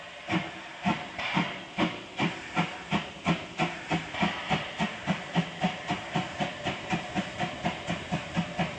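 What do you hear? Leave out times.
Narrow-gauge steam tank locomotive 99 782 (DR class 99.77–79) pulling away with its train.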